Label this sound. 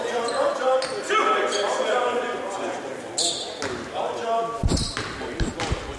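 basketball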